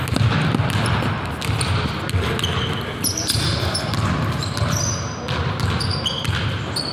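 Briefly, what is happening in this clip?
Basketball bouncing and being dribbled on a hardwood gym floor.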